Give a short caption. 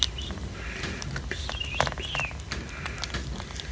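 A cat eating wet food from a can: faint, irregular clicks and smacks of chewing and licking.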